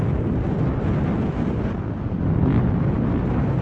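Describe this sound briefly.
2020 Honda CRF450R's single-cylinder four-stroke engine under hard riding, its pitch rising and falling with the throttle and dropping off briefly a few times. Wind buffets the helmet-mounted microphone.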